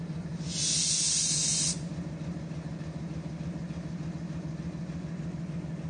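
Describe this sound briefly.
The ALCO 16-cylinder diesel engine of a WDG3A locomotive idling with a steady, low pulsing drone.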